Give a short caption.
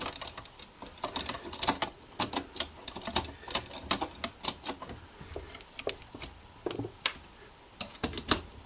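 Irregular light metal clicks and taps of case screws being set and turned in with a long-shafted screwdriver on the aluminium crankcase of a Simson moped engine.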